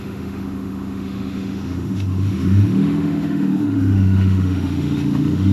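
Pickup truck engine idling, then revving as it pulls away about two seconds in, its pitch stepping up and growing louder towards the end.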